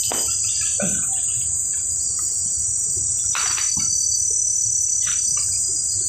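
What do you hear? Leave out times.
Steady, high-pitched chorus of forest insects such as crickets.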